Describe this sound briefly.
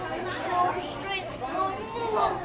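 Indistinct chatter of several people talking over one another, with a steady low hum underneath.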